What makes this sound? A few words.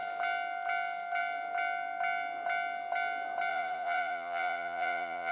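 crossing bell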